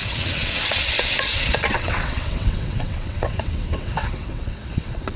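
Sliced radish, onions and green chillies frying in oil in a kadai, stirred with a metal spatula that scrapes and clicks against the pan. The sizzle fades over the first two seconds, leaving scattered spatula clicks.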